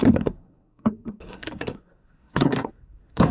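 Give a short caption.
Irregular thunks, knocks and light rattles of camp cooking gear (stove, pots and containers) being handled and set out, with short pauses between bursts of handling.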